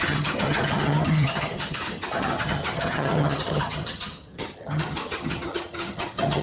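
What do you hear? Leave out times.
Hand-cranked winch of a panel lift ratcheting as it raises a ceiling panel.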